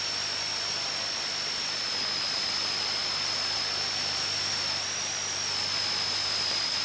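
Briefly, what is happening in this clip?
Steady hiss with a constant high-pitched whine and a low hum underneath: background noise of an old videotape recording.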